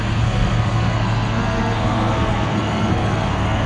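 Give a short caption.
Steady city background noise: a traffic hum with a constant low drone and no breaks.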